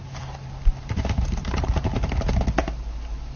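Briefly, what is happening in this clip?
Typing on a computer keyboard: a run of irregular keystroke clicks in quick bursts with short pauses.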